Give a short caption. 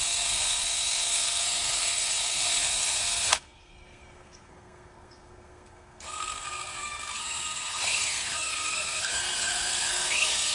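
DeWalt cordless drill boring quarter-inch holes through small PVC pipe.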